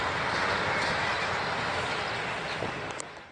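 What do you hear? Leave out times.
Passenger train rolling away over the rails.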